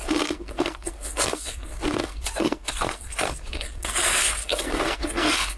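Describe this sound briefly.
Close-up biting and chewing of frosty white ice: many loud, fast crunches one after another.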